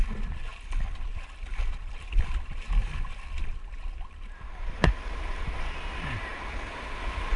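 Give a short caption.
Whitewater rapids rushing around an inflatable kayak under a heavy low rumble.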